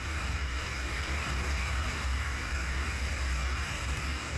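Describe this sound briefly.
A vehicle cruising at highway speed: steady low rumble of engine and tyres on pavement, with a constant hiss of wind and road noise.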